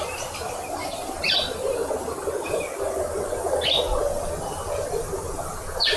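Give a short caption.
Wild garden birds calling.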